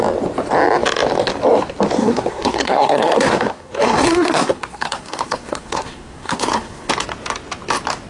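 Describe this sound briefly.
A cardboard snack box being handled and opened by hand: irregular bursts of paperboard rustling and scraping.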